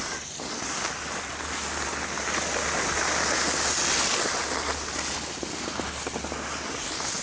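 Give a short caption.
Skis carving turns on a groomed snow piste, with wind on the microphone.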